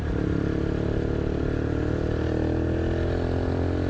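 Motorcycle engine running at a steady cruising pitch as the bike is ridden, heard from the rider's seat. There is a brief dip in level right at the start.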